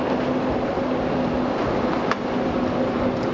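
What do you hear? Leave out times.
Steady hum and rushing noise of a train platform beside standing KTX high-speed trains, with a low even tone and another an octave above it. A few sharp clicks from footsteps and a rolling suitcase on the platform floor.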